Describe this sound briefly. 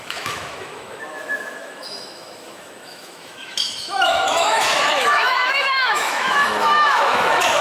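Basketball bouncing on a hardwood gym floor during free throws, with spectators' voices and shouts echoing in the large hall.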